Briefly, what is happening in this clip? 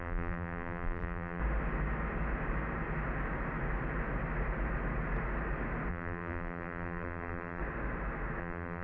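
Steady layered sleep noise: soft pink-type noise, heaviest in the deep bass and dark-toned, with no highs above about 4 kHz and no change throughout.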